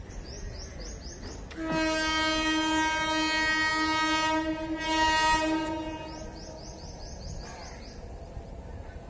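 Indian Railways locomotive horn sounding one long steady blast of about four seconds, starting about one and a half seconds in, over a low rumble. Quick runs of high chirps come before and after it.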